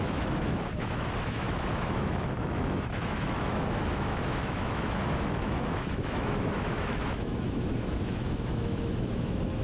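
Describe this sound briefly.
Steady wind rushing over the microphone of a motorcycle rider on the move, with the bike's engine running underneath as a low hum.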